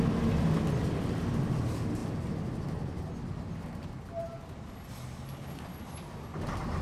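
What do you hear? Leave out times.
Preserved AEC double-decker bus heard from inside the saloon, its diesel engine pulling through the gears with the note climbing.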